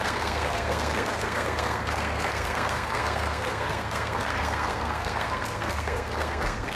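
Ringside audience applauding steadily, many hands clapping at once.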